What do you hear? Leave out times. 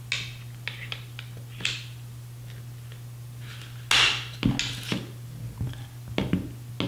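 Daniel Defense polymer buttstock being worked off a mil-spec AR-15 buffer tube by hand.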